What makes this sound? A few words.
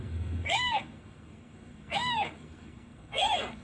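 kitten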